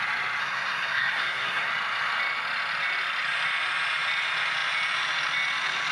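Model trains running on the layout: a steady whir and light clatter of small electric motors and metal wheels on rail, with the lead diesel switchers of the approaching freight drawing near.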